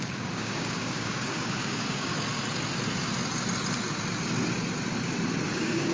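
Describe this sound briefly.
Steady rumble of a line of tow trucks and road traffic.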